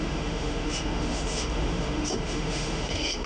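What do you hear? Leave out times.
A metal spoon clinking and scraping against a ceramic plate of rice.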